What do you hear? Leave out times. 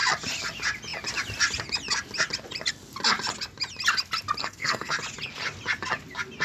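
Mixed flock of ducks and hens calling as they crowd around waiting to be fed: many short, overlapping calls.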